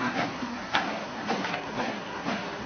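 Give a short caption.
Steam locomotive working its train slowly out of a station.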